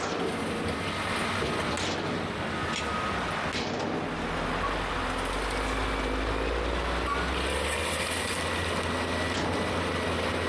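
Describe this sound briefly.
Cat 160M motor grader's diesel engine running under changing load as its blade pushes through a pile of gravel, the engine note rising and falling.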